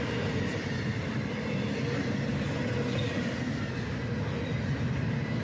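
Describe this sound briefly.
Double-stack intermodal freight train passing close at speed: a steady, continuous rumble of steel wheels on rail from the container cars.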